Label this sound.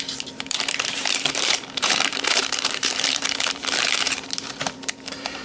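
plastic bag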